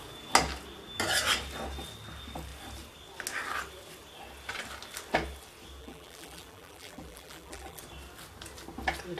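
A metal spoon stirring and scraping thick rava pongal in a metal kadai, with a few sharp clinks of the spoon against the pan, most of them in the first half, over a steady low hum.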